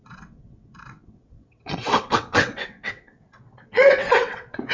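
A man laughing: breathy snickers start about two seconds in, and louder bursts of laughter come near the end.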